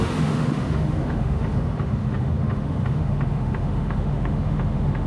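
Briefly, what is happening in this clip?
Inside a lorry cab: the truck's diesel engine running steadily at low speed as it crawls along a rough track, with a steady low drone and a faint regular ticking.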